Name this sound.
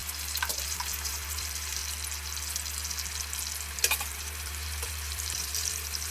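frying fish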